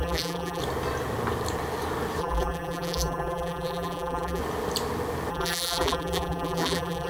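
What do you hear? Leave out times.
Close-up chewing of green papaya salad with pig ear: a stream of irregular sharp crunches from the crisp shredded green papaya and the gristly pig ear.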